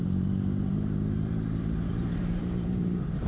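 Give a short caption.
Motorcycle engine heard on board while riding, climbing in pitch under acceleration several times and dropping back as gears change, with wind rushing past.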